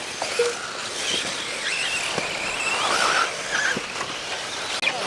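Large-scale electric RC buggies racing on a dirt track: motor whines rising and falling in pitch as the cars pass, over a steady wash of tyre and dirt noise with a few clicks.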